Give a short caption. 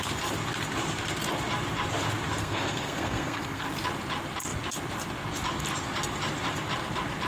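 Eating rice by hand: fingers mixing food on a plate and chewing, heard as scattered short clicks and smacks over a steady faint hiss.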